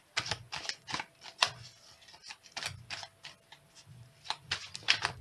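Oracle cards being shuffled and handled: a run of quick, irregular slaps and swishes of card against card.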